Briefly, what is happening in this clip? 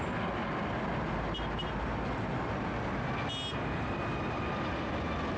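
Jet engines of a Boeing 757 freighter on final approach, passing low overhead: a loud, steady rush with a faint whine falling in pitch as it goes by.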